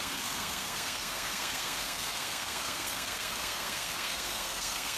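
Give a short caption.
Heavy thunderstorm rain falling, a steady even hiss, with a few brief louder ticks of single drops striking.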